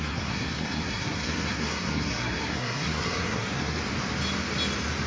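Steady low rumble of traffic noise, with no separate drips standing out.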